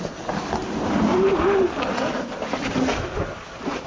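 People crawling over rock in a cave passage: clothing rustling and scuffing against the rock, with scattered small knocks. A short voice sound comes about one and a half seconds in.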